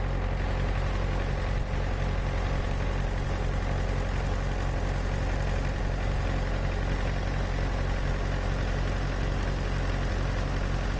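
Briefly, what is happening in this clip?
International Harvester tractor engine idling steadily, with an even, low, regular firing pulse throughout.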